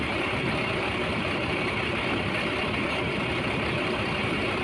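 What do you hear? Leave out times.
Rear-mounted diesel engine of an intercity bus running steadily at idle with the engine hatch open, its sound, by the crew's account, back to normal after a repair.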